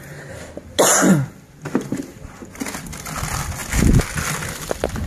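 A man coughs once, sharply, about half a second in. After that come rustling and handling noises from the unboxing, with a dull thump about three and a half seconds in.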